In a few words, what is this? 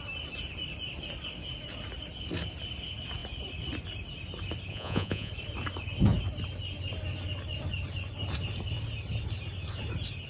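insects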